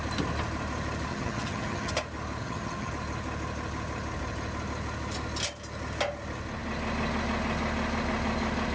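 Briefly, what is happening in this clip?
Diesel engine of a Tiffin Allegro Bus motorhome idling steadily, with a few sharp metallic clicks from the trailer hitch and safety chains being unhooked.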